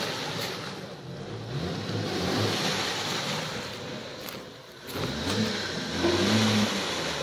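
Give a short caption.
Jeep Wrangler YJ engine revving hard again and again as it churns through deep muddy standing water, with a steady hiss of water and mud thrown by the wheels.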